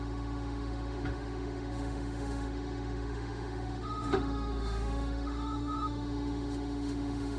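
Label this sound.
engine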